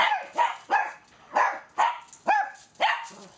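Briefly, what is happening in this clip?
Two small dogs, a Cavalier King Charles Spaniel puppy and a toy poodle, barking back and forth at each other: about a dozen short, sharp barks at uneven intervals.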